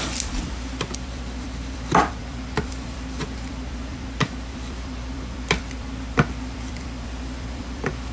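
Scattered light clicks and knocks, the loudest a little over one and a half seconds in, from oil pigment sticks being picked up, set down and worked against the painting panel, over a faint steady room hum.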